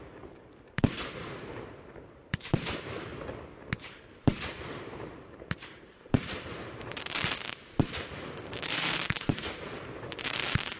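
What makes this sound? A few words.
fireworks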